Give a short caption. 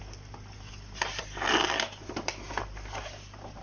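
Glossy magazine pages rustling and crinkling as a page is turned and smoothed flat by gloved hands.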